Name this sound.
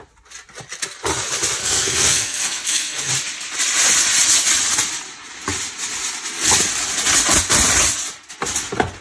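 aluminium foil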